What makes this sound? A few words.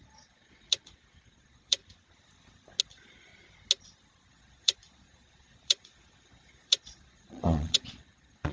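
timer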